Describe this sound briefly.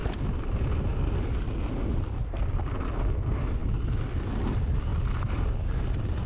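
Wind buffeting the microphone of a camera on a mountain bike riding fast down a loose gravel trail, with the tyres crunching over the stones. A steady, dense rush, heaviest in the low end.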